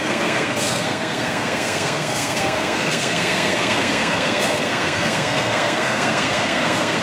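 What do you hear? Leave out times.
Intermodal freight train's cars rolling past close by: a loud, steady rumble of steel wheels on the rails, with a few sharp knocks along the way.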